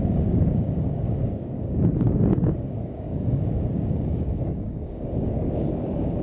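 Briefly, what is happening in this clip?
Wind buffeting an action camera's microphone in paraglider flight.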